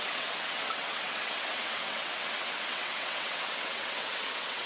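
Tall waterfall pouring into a gorge: a steady, unbroken rush of falling water.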